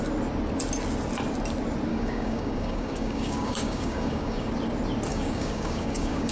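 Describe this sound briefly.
Squeezed, soaked soya chunks dropped into a stainless steel mixer-grinder jar: scattered faint taps and clicks against the metal.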